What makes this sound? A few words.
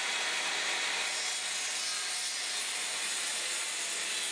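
circular saw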